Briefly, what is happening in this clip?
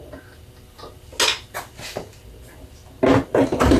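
Handling noise of a metal charging panel being taken out of a plastic tool-case lid and set into another plastic case.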